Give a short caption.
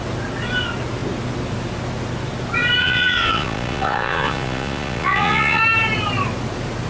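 A kitten meowing: a faint short meow.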